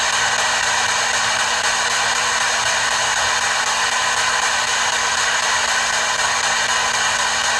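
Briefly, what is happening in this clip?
P-SB7 spirit box radio sweeping in reverse, giving a steady hiss of radio static.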